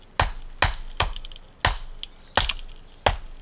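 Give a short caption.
Hand saw cutting through a wooden pole in about four quick bouts of back-and-forth strokes.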